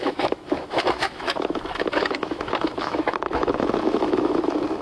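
Ice auger boring into fresh lake ice: dense, irregular crunching and crackling over a steady grinding.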